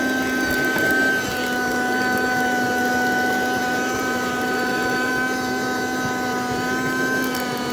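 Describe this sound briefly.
Sakura 12V handheld car vacuum cleaner running steadily with a motor whine, its crevice nozzle sucking over car carpet.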